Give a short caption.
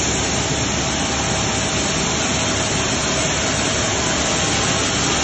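Steady machinery noise of a running belt-conveyor line carrying beans: an even rushing hiss with no distinct beats or tones.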